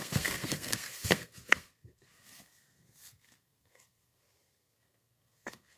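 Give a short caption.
Comic books being handled and their pages leafed through: paper rustling and crinkling in bursts.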